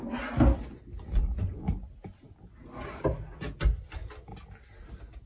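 A wooden fold-down table being lifted up and its folding legs set in place, giving a series of short wooden knocks and clunks with some handling rustle.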